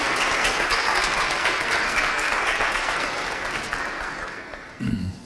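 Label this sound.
applause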